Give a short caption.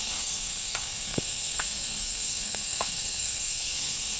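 Steady high-pitched insect chorus, with faint scattered clicks and rustles of wild betel (lá lốt) leaves being snapped off by hand.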